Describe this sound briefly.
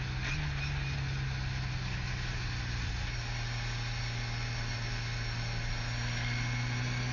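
Race car engine heard from inside the cockpit, pulling steadily in fourth gear with its pitch slowly falling.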